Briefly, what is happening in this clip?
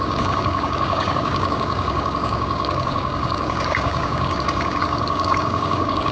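Outboard motor running steadily at trolling speed with a constant hum and whine, water washing around the stern. A few sharp knocks on the boat cut through.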